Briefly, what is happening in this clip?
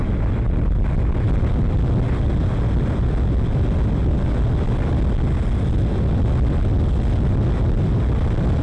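Heavy, steady wind rumble buffeting the microphone of a camera on a moving vehicle, with road and vehicle noise underneath.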